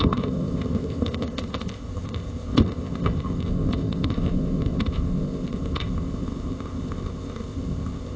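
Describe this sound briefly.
Fiat Panda Cross driving slowly through snow, heard from the cabin: a steady low engine and road rumble, with many short crackles and knocks as the tyres crunch over snow and the car jolts on the uneven track.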